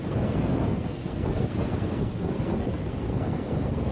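Wind buffeting the microphone: a steady low rumble that gusts up and down.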